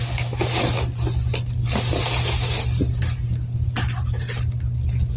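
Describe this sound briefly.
Plastic shopping bag rustling and crinkling in irregular bursts as items are pulled out of it, over a low steady hum.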